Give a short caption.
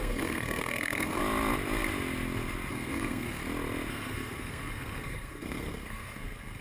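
Dirt bike engine running under way on a rough trail, revving up and easing off with the throttle, surging louder several times as it accelerates.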